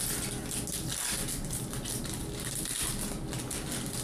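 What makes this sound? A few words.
card pack wrapper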